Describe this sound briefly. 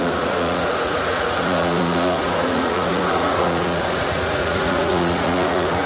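Two electric chaff cutters running, their motors and bladed cutter drums whining steadily while green grass and stalks are fed in and chopped. The whine sags in pitch for a moment a few times, as the blades take a bundle.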